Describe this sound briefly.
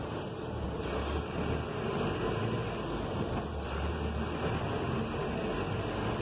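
City bus engine running as the bus pulls away and drives slowly, heard from inside the driver's cab.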